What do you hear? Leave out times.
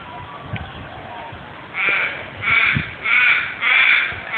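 A crow cawing.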